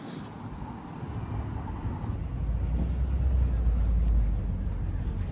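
Street traffic: the low rumble of a motor vehicle passing, swelling about halfway through.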